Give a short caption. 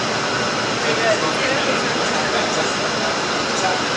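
Steady machinery hum in a brewery tank cellar: an even rushing noise with several fixed tones, like ventilation and refrigeration running, with a group of people talking faintly underneath.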